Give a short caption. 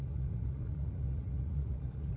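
Car engine and tyre noise heard from inside the cabin while driving on a snow-covered road.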